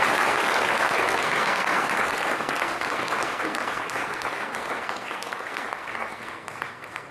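Audience applauding, a dense patter of many hands clapping. It is loudest at the start and dies away gradually.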